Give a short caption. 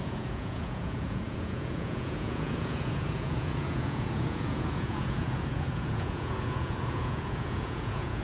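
Steady street traffic noise.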